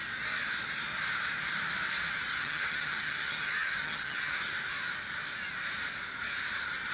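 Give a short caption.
A large flock of American crows cawing and yelling without pause, their harsh calls overlapping into a dense, unbroken chorus.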